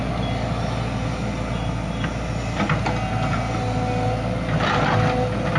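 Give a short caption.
JCB tracked excavator's diesel engine running steadily while it digs, with a steady whine that comes and goes and several sharp clanks and knocks.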